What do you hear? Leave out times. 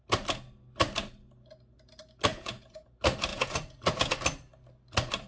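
1925 AEG Mignon 4 index typewriter being typed on: quick runs of sharp mechanical clacks as its keys are pressed and the type cylinder strikes the paper, coming in irregular clusters with short pauses between.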